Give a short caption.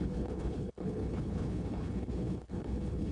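Boeing 757-200's twin jet engines at takeoff thrust, heard inside the cabin over the wing: loud, steady engine noise with a held mid-pitched tone and a deep rumble.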